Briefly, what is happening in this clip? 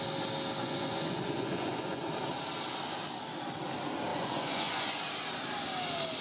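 Small turbine engine of a radio-controlled model jet running, a loud rushing noise with a high whine.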